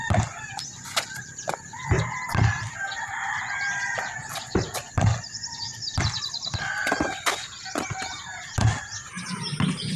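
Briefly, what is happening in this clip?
Basketball bouncing on a concrete court and hitting the hoop, in sharp, irregular hits, with birds calling in the background.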